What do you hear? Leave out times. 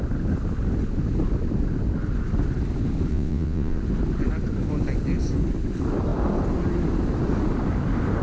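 Wind rushing over the microphone of an action camera in flight under a tandem paraglider: a loud, steady low rumble.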